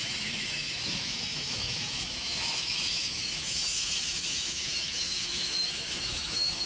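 An Amtrak passenger train's coaches and F40 cab car roll past at low speed, with a steady rumble and hiss from the wheels on the rails. A thin, high-pitched wheel squeal comes in about halfway through and grows louder toward the end.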